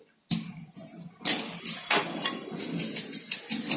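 Small salt shaker shaken over a bowl of snack mix: two separate clicks, then from about halfway a quick, even run of light ticks as the salt is shaken out.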